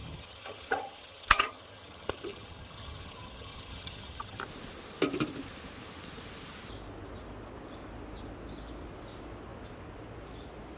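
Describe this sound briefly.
Chopped onions sizzling in oil on a sadj, a wide iron griddle over a wood fire.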